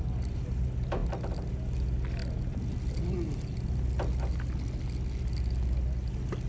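Fishing boat's engine running with a steady low drone, with a few brief clicks and knocks over it.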